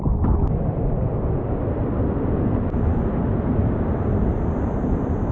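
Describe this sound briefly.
Tall monsoon-fed waterfall pouring into its pool, a loud, dense rushing noise.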